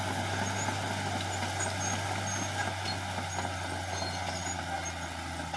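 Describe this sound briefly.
Caterpillar D6R XL bulldozer's diesel engine running steadily.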